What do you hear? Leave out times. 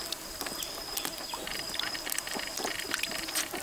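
Steady high-pitched insect drone, with a buzzing like a fly, under intermittent rustling and knocking as produce is handled in a woven basket.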